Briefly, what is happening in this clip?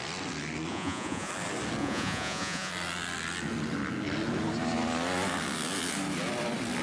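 Several motocross bikes racing: their engines rev hard and drop back again and again through corners and over jumps, with more than one bike heard at once.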